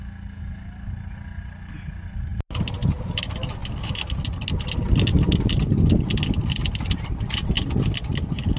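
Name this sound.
golf cart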